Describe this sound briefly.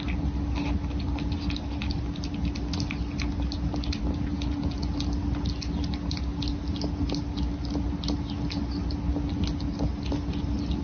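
Calico cat eating wet cat food from a ceramic bowl: a faint, continuous run of small wet chewing clicks and smacks.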